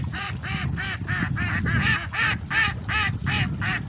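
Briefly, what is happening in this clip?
Domestic ducks (itik) quacking.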